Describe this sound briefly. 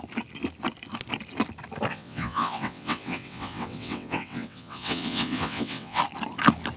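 Close-miked crunching and chewing of BHC Bburinkle fried chicken, breast meat dipped in sauce, the crispy seasoned coating crackling between the teeth.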